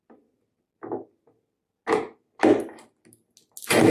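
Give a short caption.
Power drill-driver at screws on a washing machine tub: three short runs, each falling in pitch as it spins down, with light clicks and taps between.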